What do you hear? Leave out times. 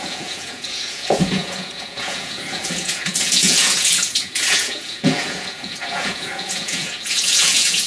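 Water streaming and splashing back into a plastic tote as handfuls of soaked granulated stone wool grow medium are wrung out, in three spells.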